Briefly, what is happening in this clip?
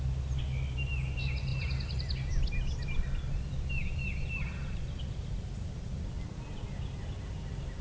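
Wild birds calling in the open.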